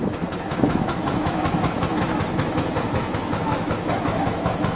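Vintage tractor engine running with an even pulsing beat, about four pulses a second, growing louder about one and a half seconds in.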